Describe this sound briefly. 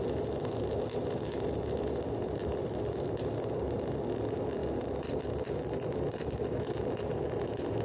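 Gas-shielded flux-cored welding arc (0.045 in Bohler Diamondspark 52 RC wire under 75/25 gas, at 24 volts and 360 in/min wire feed) burning steadily through a cap pass, a continuous crackle with fine spatter ticks.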